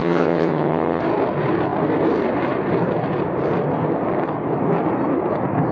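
F-16 fighter jet's single turbofan engine, a loud, steady rushing noise as the jet flies a slow pass across the sky.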